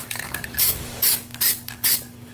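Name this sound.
spray can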